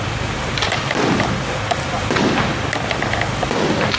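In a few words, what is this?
fireworks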